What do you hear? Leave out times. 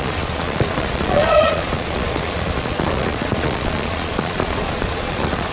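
Heavy rain falling steadily in a downpour. A few brief pitched calls stand out over it.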